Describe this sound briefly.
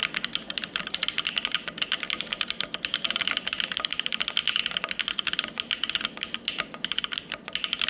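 Continuous typing on a Bear 65% Ergo gasket-mount mechanical keyboard with lubed Alpaca V2 linear switches on an FR-4 plate, no plate or case foam, and double-shot ABS keycaps. A dense, steady stream of key clacks with a few louder strikes.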